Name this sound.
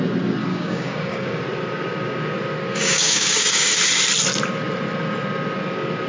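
sink faucet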